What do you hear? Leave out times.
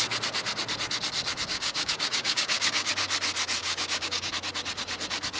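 Hand sanding of a gel coat repair on a fibreglass boat hull.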